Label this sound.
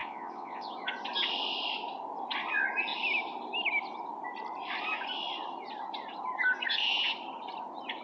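birds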